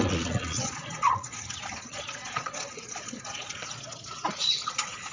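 Water poured from a plastic bottle, trickling and splashing into a small plastic tub on the ground.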